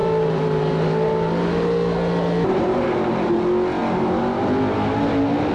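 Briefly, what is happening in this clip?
Car engines running hard during drag-strip runs.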